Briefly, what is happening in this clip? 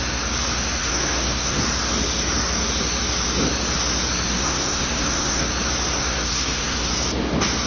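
Airbrush spraying paint onto canvas.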